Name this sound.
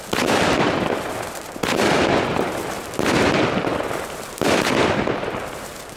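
firework battery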